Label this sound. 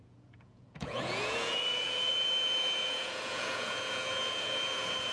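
vacuum cleaner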